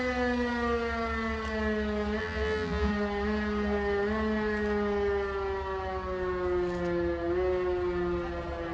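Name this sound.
siren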